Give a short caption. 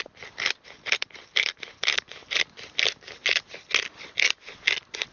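Disposable pepper grinder twisted back and forth.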